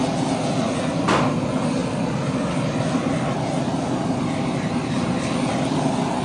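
Handheld butane torch flame hissing steadily as it is swept over wet acrylic pour paint to pop air bubbles. One short click about a second in.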